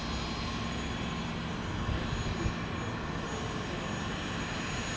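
Dassault Falcon 50's three Garrett TFE731 turbofans running at low power as the jet taxis, a steady rush with a thin high whine over it.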